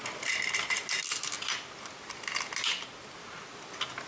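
Light plastic clicks and rattles as the circuit board and its attached wiring are lifted out of a plastic radio-transmitter case, a cluster in the first two seconds and a few more near three seconds, the sharpest about three seconds in.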